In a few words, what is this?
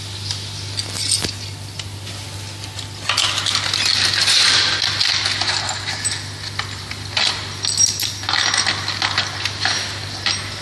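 metal fittings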